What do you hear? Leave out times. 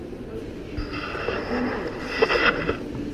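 Indistinct chatter of visitors' voices in a gallery.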